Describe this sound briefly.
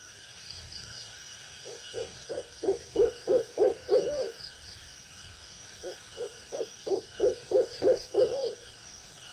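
Owl calls: three harsh hissing screeches.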